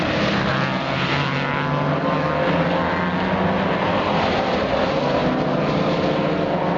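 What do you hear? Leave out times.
A field of Group A and Group C touring cars racing past in a pack, several engines at once, their pitch rising and falling as one car after another accelerates and changes gear.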